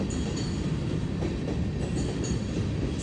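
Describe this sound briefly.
Covered hopper cars of a freight train rolling past: a steady rumble of steel wheels on rail, with short high-pitched wheel squeals and clicks recurring throughout.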